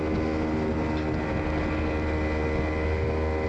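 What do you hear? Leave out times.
Speedboat engine running steadily at cruising speed, one even pitch that holds without revving up or down, with wind noise on the microphone.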